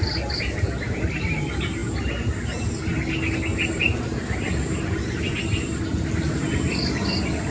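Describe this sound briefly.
Insects trilling with a steady high-pitched pulsing tone.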